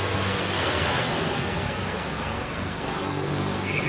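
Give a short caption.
Outdoor road ambience.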